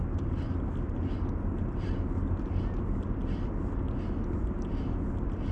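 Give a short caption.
Steady low rumble of distant harbour and traffic noise, with small waves lapping among the shoreline rocks in soft, repeated splashes.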